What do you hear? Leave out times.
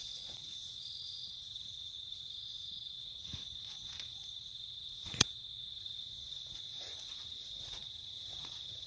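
Night insects chirring as a steady high-pitched chorus. Scattered light clicks and knocks of walking and handling run through it.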